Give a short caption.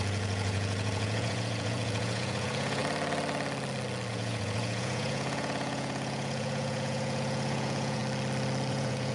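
Porsche 804's air-cooled 1.5-litre flat-eight racing engine idling steadily as the throttle linkage on its carburettors is worked by hand.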